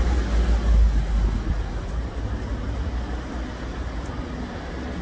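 Road traffic noise on a city street, a steady rumble of passing vehicles that is loudest about half a second in and then eases.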